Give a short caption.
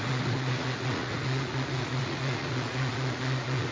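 A motorboat's engine running steadily under way, a constant low drone over the rush of water from the boat's wake.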